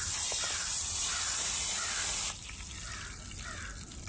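Beef sizzling loudly in hot oil in a frying pan, the hiss dropping suddenly to a quieter sizzle a little past halfway. A bird calls over and over throughout.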